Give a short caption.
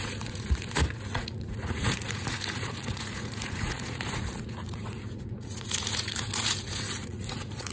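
Plastic bubble wrap crinkling and rustling as it is handled and unwrapped, with scattered sharp crackles.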